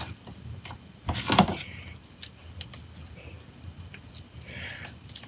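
Mostly near silence, with a few faint squelches and clicks from sticky homemade glue-and-detergent slime being pulled from a bowl and stretched by hand.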